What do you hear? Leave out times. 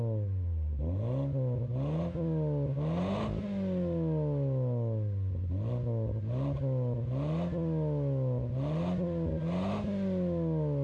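2016 Mazda 3's engine free-revving in park through an aftermarket catback exhaust with dual tips.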